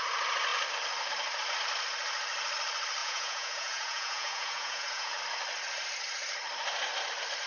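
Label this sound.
milling machine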